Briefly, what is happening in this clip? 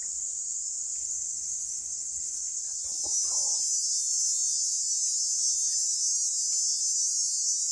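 Steady, high-pitched chorus of forest insects.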